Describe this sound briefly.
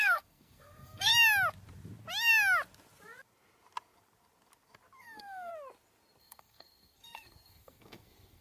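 Young kittens meowing.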